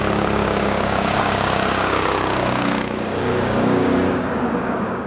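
Off-road go-kart's Predator 212 single-cylinder four-stroke engine, fitted with a performance exhaust, running steadily under way with a rush of wind and road noise. It swells briefly past the middle and fades out near the end.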